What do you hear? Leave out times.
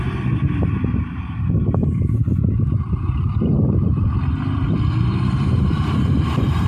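Claas Talos farm tractor's diesel engine running steadily under load while ploughing a flooded rice paddy.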